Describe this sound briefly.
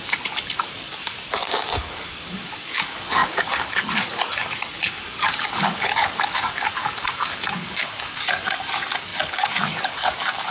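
Giant panda eating soft orange food: rapid wet smacking and clicking as it chews.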